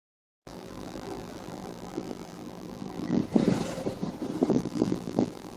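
Off-road SUV's engine running under load as it crawls up a steep sandstone slope. It starts under half a second in as a steady low drone, with irregular louder surges from about halfway.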